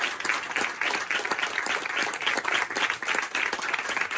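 An audience applauding, many people clapping together at a steady level.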